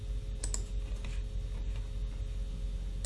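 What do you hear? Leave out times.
Sharp clicks from a computer's mouse and keys while editing.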